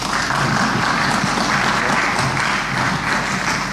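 Audience applauding, beginning a moment in and continuing steadily, to welcome the next speaker to the podium.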